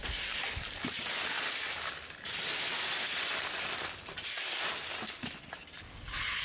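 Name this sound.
rustling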